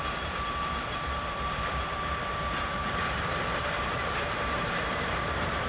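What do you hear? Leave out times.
TEP70 diesel passenger locomotive with one rail flaw-detector coach approaching and passing.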